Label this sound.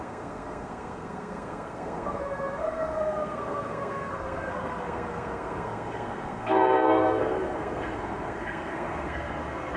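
train horn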